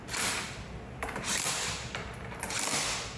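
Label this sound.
impact driver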